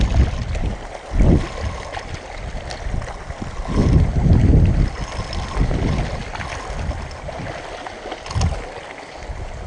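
Wind buffeting the microphone in irregular low gusts, a rumble that swells and fades every second or two over a steady hiss.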